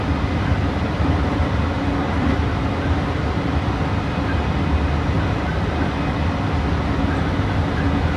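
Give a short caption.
Meitetsu 3150 series electric multiple unit running at a steady speed, heard from inside the car: even wheel-on-rail rolling noise with a low hum and faint steady motor tones, with no rise or fall in pitch.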